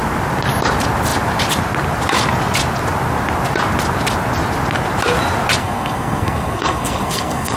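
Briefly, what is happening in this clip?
Tennis ball struck by a racket in groundstroke rallying on a hard court.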